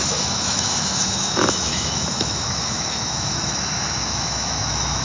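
Steady high-pitched insect chorus from the meadow, several thin unbroken tones layered together, over a faint low rumble.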